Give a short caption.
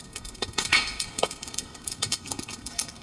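Scattered sharp clicks and light knocks at irregular intervals.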